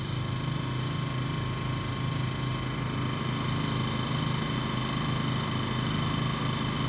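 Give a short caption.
An engine idling steadily.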